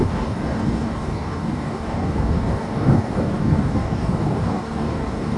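Wind buffeting the microphone: a low, gusty rumble that swells and falls irregularly, with a faint steady hum underneath.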